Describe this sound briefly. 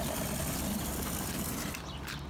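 Water running from a brass outdoor tap into a plastic water bottle.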